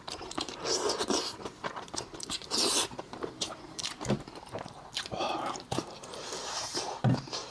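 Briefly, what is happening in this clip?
Close-miked, wet chewing and lip-smacking of a man eating pig's head meat, with many small mouth clicks and a few louder stretches of eating noise.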